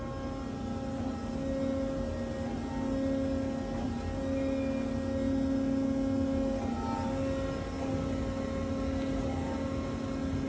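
Flow Mach 2 waterjet cutting machine running: a loud, steady machine drone with a low hum and higher tones that drop in and out every second or two.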